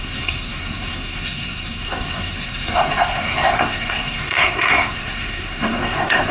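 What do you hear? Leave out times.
Flour-and-fat roux sizzling in a non-stick saucepan on a gas burner while a wooden spoon stirs and scrapes the pan.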